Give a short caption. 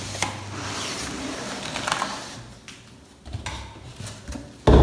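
Cardboard shipping box and foam packing being handled.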